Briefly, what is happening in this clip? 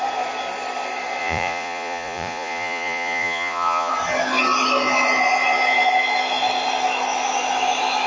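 Hair dryer running steadily, blowing poured acrylic paint outward across a canvas; it fades in and out.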